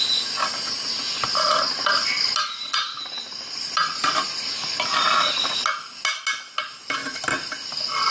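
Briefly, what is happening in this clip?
Lever-type can-opener blade of a Ratnik 6E6 multi-tool being pried stroke by stroke around the lid of a tin can.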